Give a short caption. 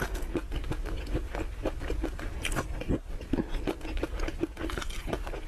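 Close-miked eating sounds: wet chewing and lip smacks while eating chili-oil peanut sauce, slurped from the plate rim and scooped with a silicone spoon, as a dense, continuous run of small clicks.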